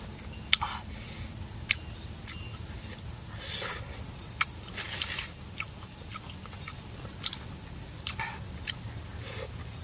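A person eating with her fingers: irregular wet clicks and smacks of chewing and lips, with a few short, noisier bursts.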